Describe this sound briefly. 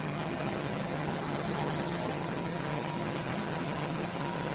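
Hong Kong MTR M-Train electric multiple unit running through the tunnel with a steady rumble, heard from inside the car.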